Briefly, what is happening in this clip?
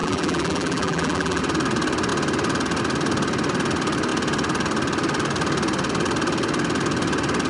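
A film projector running steadily, its motor and film-advance mechanism whirring.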